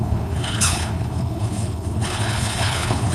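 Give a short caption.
A battery-powered walking plush toy dog on a corded remote, its motor and gears whirring in stretches that start and stop as the button is pressed, its feet scuffing on the hardwood floor.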